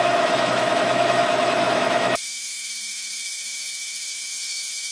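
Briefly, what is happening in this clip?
Metal lathe running under a roughing cut along a metal shaft with a carbide insert, a steady machine noise with a constant tone and no chatter.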